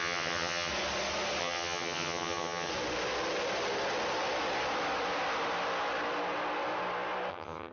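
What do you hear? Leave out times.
Supercharged V8 drag-racing engines.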